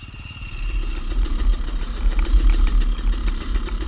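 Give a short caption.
Dirt bike engines.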